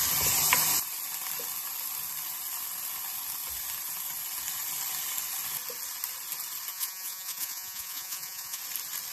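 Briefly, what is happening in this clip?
Food sizzling in a non-stick frying pan while it is stir-fried: a steady hiss with a black spatula scraping and tapping against the pan.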